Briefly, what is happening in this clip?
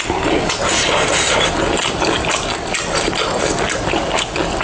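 Close-miked eating sounds: chewing with wet, crackly mouth noises and many small clicks and smacks as a chili-oil-dipped roll is eaten.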